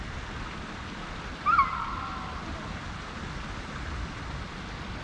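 Steady low wind rumble on the microphone, with one short high-pitched animal call about one and a half seconds in that rises quickly and then holds level for about a second.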